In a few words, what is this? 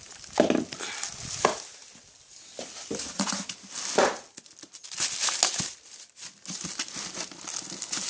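plastic bag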